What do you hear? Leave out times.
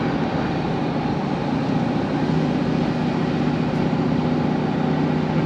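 Steady engine and road noise of a car being driven. The engine's low hum shifts in pitch a few times as the speed changes.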